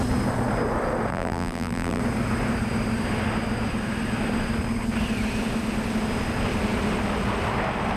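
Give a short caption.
DJI F550 hexacopter's electric motors and propellers humming steadily, the pitch shifting a few times as the throttle changes, with a thin high whine above. Gusts of wind buffet the microphone in several swells.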